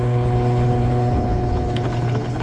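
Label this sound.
boat motor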